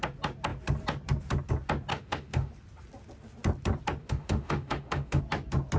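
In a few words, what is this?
chopping knife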